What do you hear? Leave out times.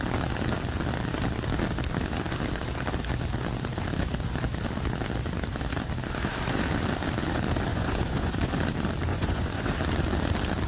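Steady rain on tent fabric, a dense hiss with many small drops ticking on it. Gusts of wind swell and fade a few times.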